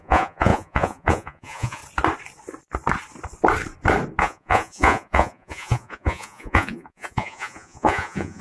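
Soft, sticky yeast dough being beaten by hand in a stainless steel bowl: a steady run of wet slaps, about three a second, that stop near the end. The beating works air into the dough to make it light.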